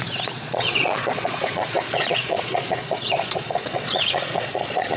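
Stainless steel percolator coffee pot perking: a rapid, even gurgling pulse, about five or six a second, as the coffee bubbles up into the glass knob. Songbirds chirp high above it.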